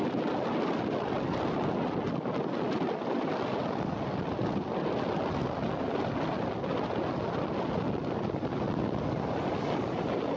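Airbus A320's IAE V2500 jet engines running at taxi power, a steady whoosh mixed with wind buffeting the microphone.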